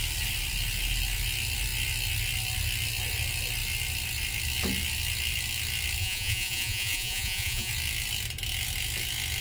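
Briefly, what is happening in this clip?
Road bike's rear freehub clicking steadily as a rapid ratcheting buzz while the rear wheel freewheels on the work stand.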